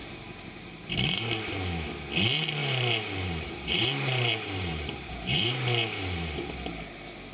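Hyundai i10's 1.1-litre four-cylinder engine heard at the tailpipe: idling, then blipped four times in quick succession, each rev rising and falling in pitch, before settling back to a steady idle.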